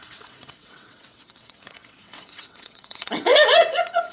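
Small folded paper slips being unfolded, with light crinkling and rustling of paper. About three seconds in, a loud voice cries out over it.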